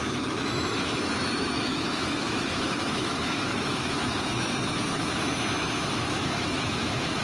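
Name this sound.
helicopter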